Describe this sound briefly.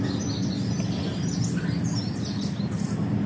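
Small birds chirping and calling on and off, over a steady low hum.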